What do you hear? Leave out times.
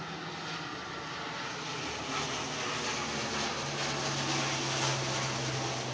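C-130 Hercules transport plane's four turboprop engines droning as it flies low overhead.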